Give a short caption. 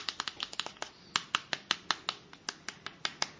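Fingertips tapping on the back panel of a POCO X5 Pro smartphone.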